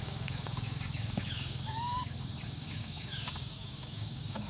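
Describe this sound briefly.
Steady high-pitched insect drone, like cicadas or crickets in the forest. Scattered short chirping calls and a few sharp clicks sound over it.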